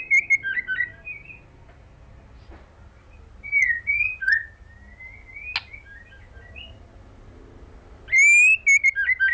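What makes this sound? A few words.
shama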